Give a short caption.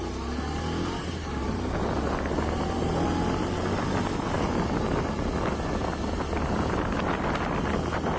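Road vehicle driving at speed, heard from on board: a steady engine hum under a rushing noise.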